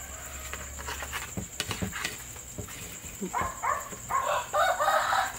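A kitchen knife cutting through an omelette on a paper plate, with faint scraping clicks. About three and a half seconds in, a run of short, high animal calls starts and is the loudest sound.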